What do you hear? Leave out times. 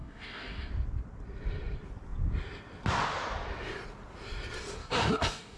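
Footsteps of someone walking through dry brush and leaf litter, with breathing.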